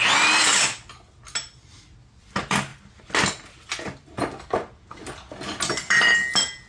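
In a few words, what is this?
power tool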